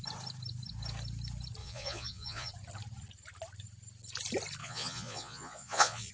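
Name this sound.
insect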